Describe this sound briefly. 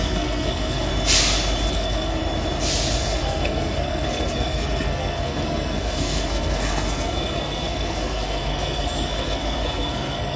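Freight train of steel coil cars and gondolas rolling past close by: a steady rumble of wheels on rail with a thin high whine and a few brief screeches from the wheels.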